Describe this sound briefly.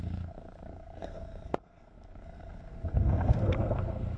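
A diver breathing through a regulator underwater.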